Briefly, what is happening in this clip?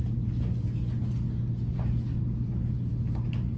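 Steady low room hum with a few faint, scattered clicks over it.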